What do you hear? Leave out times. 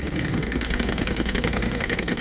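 Homemade free-piston Stirling engine, a candle-heated glass test tube, running: its piston shuttles in the tube with a rapid, even ticking rattle.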